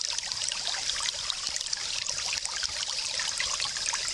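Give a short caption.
Steady trickling rush of flowing water, continuous and even.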